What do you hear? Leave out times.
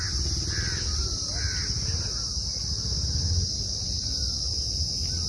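Outdoor hillside ambience: a steady high drone of insects.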